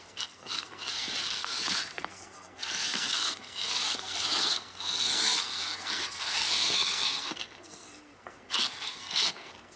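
Radio-controlled trail truck's motor and geared drivetrain whirring in stop-start throttle bursts of up to about two seconds each, with short pauses between.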